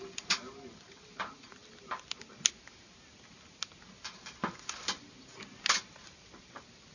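Irregular sharp clicks and taps, about a dozen, from a young green-cheeked conure's claws and beak on the hard floor of its cage as it walks about.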